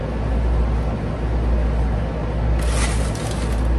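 Steady low room hum, with a brief dry rustle about three seconds in from the plastic baggie of crushed Ritz crackers as the crumbs are sprinkled over the fish.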